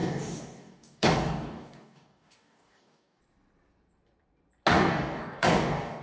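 Hand hammer striking a cracked concrete ceiling beam, chipping off the concrete cover to expose the steel reinforcing bar inside. Two blows, a pause of about three seconds, then three more blows about a second apart, each echoing away.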